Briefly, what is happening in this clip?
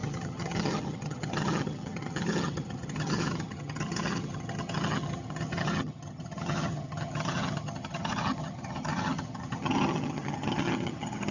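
Classic racing hydroplane's supercharged engine running hard at speed.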